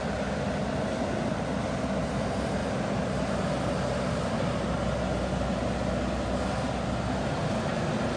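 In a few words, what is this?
backhoe loader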